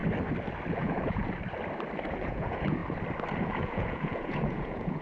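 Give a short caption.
Choppy sea water sloshing and splashing at the surface, with a swimmer's arm strokes splashing close by and some wind buffeting on the microphone.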